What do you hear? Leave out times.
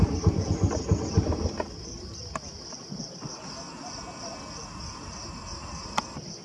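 Steady, pulsing high-pitched insect chorus.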